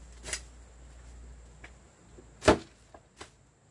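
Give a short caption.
Dry vegetation and dead branches pulled and broken by hand: scattered sharp cracks and woody knocks of snapping twigs and sticks.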